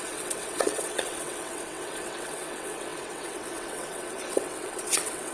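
Sheep head pieces sizzling in a pan of oil and spices while a wooden spoon stirs them, with a few light knocks of the spoon against the pan: a couple about half a second in and two more near the end.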